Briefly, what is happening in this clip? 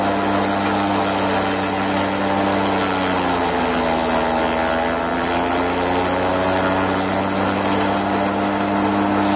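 Massey Ferguson tractor engine running steadily, driving a forage chopper that is being fed napier grass.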